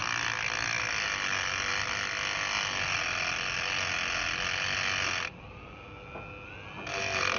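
Rotary multi-tool with a cut-off disc grinding through a metal hose clamp, a high-pitched steady cutting noise. About halfway through it eases off the work, and the motor's whine rises as it spins up. About a second later it bites in again.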